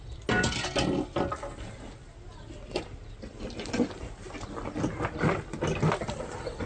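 A sharp metallic clank of a steel pickaxe head striking concrete, just under half a second in, followed by scattered lighter clinks and knocks.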